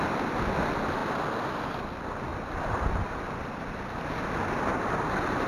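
Sea surf surging and breaking over the rocks just below, a continuous wash of foaming water, with wind buffeting the microphone in a few low thumps.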